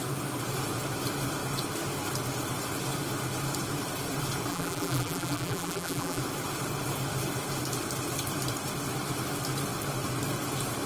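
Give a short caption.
Wood fire crackling as an ambience track: a steady hiss with scattered small pops and crackles.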